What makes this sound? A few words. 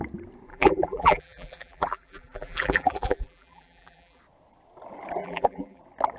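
water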